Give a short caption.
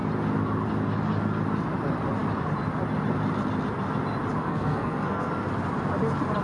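Steady low hum of a running vehicle engine with road traffic, and people's voices in the background.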